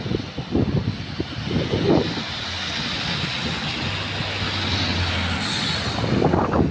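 Single-decker city bus driving past close by on a wet road: a steady engine hum that peaks as it goes by, over the hiss of its tyres on the wet tarmac, with irregular low rumbles before and after.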